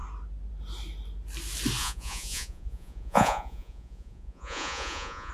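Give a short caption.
Sleepy breaths and sighs close to a binaural microphone.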